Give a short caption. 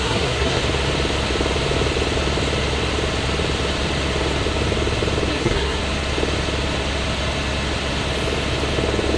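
Helicopter cabin noise heard from the front passenger seat: a steady low rotor drone with engine and airflow noise.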